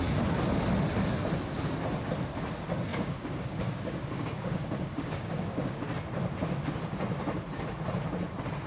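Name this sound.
freight train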